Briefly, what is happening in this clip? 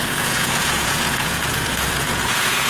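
Chicken breasts frying on a ridged grill pan.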